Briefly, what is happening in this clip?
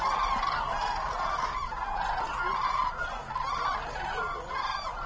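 A large flock of common cranes calling together, with many trumpeting calls overlapping in a continuous chorus.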